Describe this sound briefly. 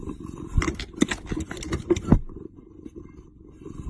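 Domestic cat purring close up, a continuous low rumble, with scattered sharp knocks and taps as the cat presses its face against a clear plastic container.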